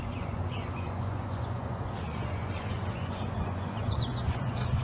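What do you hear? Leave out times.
Outdoor background.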